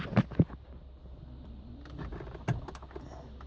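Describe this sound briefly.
Hands handling a car stereo and the plastic dashboard around it: scattered knocks and clicks.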